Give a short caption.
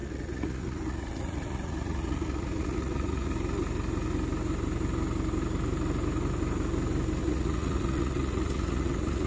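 Small dump truck's engine idling steadily, with a few abrupt shifts in its level and tone.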